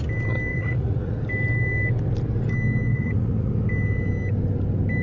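Toyota Tundra pickup's engine catching at the start and then running steadily, heard from inside the cab, with the dashboard warning chime beeping evenly about once a second.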